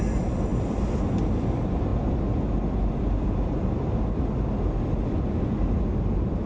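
Steady rumble of a car driving at road speed, tyre and engine noise heard from inside the cabin.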